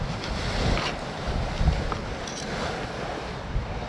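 Wind buffeting the microphone in irregular low gusts over the steady wash of river waves against a seawall, with a few faint clicks.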